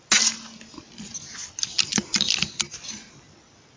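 A single sharp shot from a PCP air rifle a moment in, followed by about two seconds of quick clicks and rattles from handling the rifle.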